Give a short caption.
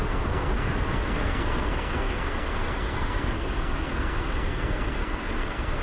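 Onboard sound of a Ducati Multistrada V2S on the move at about 35 mph and slowing: steady low wind rumble on the microphone, with the bike's V-twin engine and road noise beneath it.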